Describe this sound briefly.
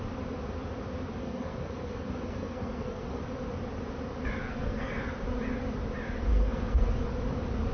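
Honeybees buzzing steadily among almond blossoms, a low continuous hum of many wings. A bird chirps in short quick series several times, and there are a few brief low bumps.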